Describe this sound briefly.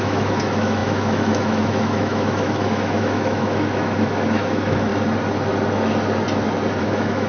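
Hot-air fryer's fan running with a steady hum, loud enough to be called a racket. A few faint clicks from a wooden spatula stirring sauce in a pan sound over it.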